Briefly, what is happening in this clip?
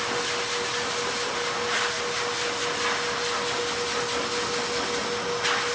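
Shernbao high-velocity pet grooming dryer blowing air through its hose and nozzle into a wet dog's coat: a steady rush of air with a constant motor whine.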